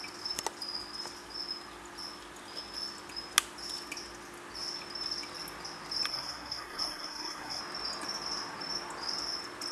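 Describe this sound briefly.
A cricket chirping in long runs of rapid pulses, over a low steady hum, with a few scattered faint clicks.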